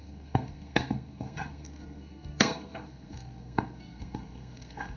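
Metal spoon clinking and scraping against a ceramic plate while stirring a dry flour-and-spice breading mix: a series of irregular clinks, the loudest a little under two and a half seconds in.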